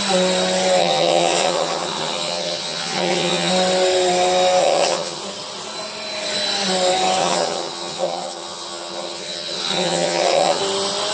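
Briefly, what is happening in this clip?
Bissell PowerForce Compact upright vacuum cleaner running on carpet while picking up a heavy mess of debris.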